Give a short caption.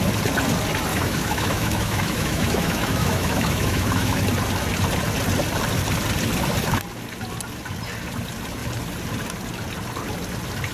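Steady rush of running water.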